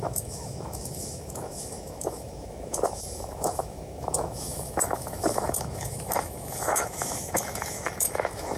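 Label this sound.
footsteps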